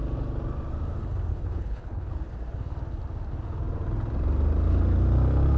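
Yamaha Fazer 250 motorcycle's single-cylinder engine running while riding in traffic, with road and wind noise over the helmet camera's microphone. The engine grows louder over the last second and a half.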